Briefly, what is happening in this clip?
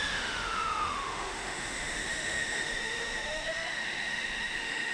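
Odakyu 3000 series electric train's Mitsubishi IGBT-VVVF inverter and open four-pole induction motors whining as it accelerates.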